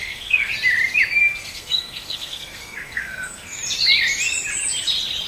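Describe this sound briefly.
Several wild birds chirping and singing at once, a dense chorus of quick, high chirps and warbles that swells and fades.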